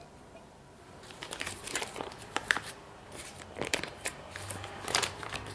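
Foil-lined paper butter wrapper crinkling and crackling as it is peeled open from a block of butter, a run of sharp rustles starting about half a second in and stopping just before the end.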